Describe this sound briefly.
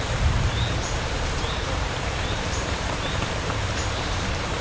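Steady rain falling, an even hiss of drops.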